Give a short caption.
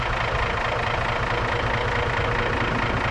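A beeping tone sounds.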